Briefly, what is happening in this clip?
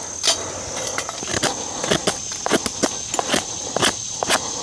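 Scattered sharp clicks and knocks of gear being handled.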